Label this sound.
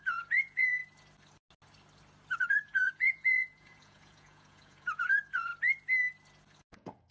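songbird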